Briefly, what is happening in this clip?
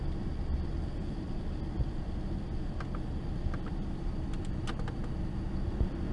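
Steady low rumble of a car heard from inside the cabin.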